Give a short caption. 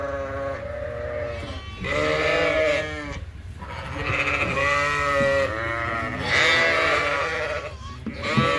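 Many sheep and lambs bleating at once, their calls overlapping one after another without a break.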